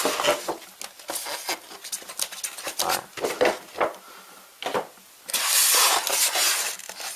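Packaging being handled: rustling and scraping of cardboard, paper leaflets and a styrofoam insert, with many small knocks. There are two longer stretches of hissing rustle, one at the start and one about five and a half seconds in.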